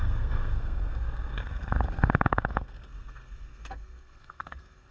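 Cessna 172 engine shutting down. It runs steadily, then about two seconds in it stutters through a quick run of pulses as the propeller stops, and the sound falls away to a quiet cabin with a couple of faint clicks.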